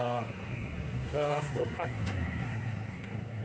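A man talking in short phrases over a steady low rumble of vehicle noise.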